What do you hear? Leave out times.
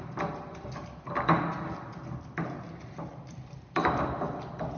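Stone pestle grinding and crushing chiles in a black stone molcajete: three uneven bursts of scraping and knocking, stone on stone through the wet mash.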